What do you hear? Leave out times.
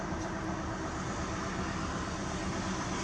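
Heavy diesel engine running steadily: a constant drone with a low hum that holds without change.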